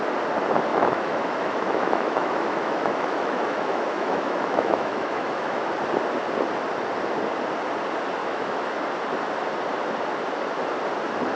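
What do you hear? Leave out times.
Surf breaking on a sandy beach: a steady wash of noise that swells a little now and then, with wind on the microphone.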